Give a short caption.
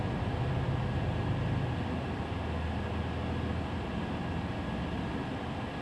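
Heuliez GX 137 city bus standing at a stop with its engine idling, a steady low hum under an even mechanical noise.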